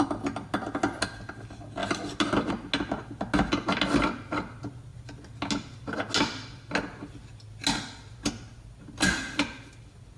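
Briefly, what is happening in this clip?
Steel parts of a Mossberg 535 pump shotgun being handled as the bolt is fitted back into the receiver: metal rubbing and sliding.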